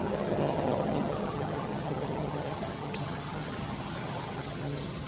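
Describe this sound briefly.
Road traffic passing.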